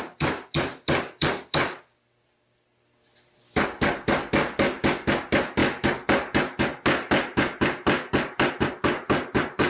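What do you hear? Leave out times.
Claw hammer striking the edge of a sheet of metal on a wooden table.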